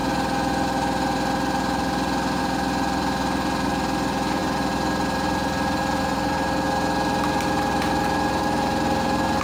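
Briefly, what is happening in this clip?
Hotpoint WMFUG 942 washing machine running with a steady, even hum.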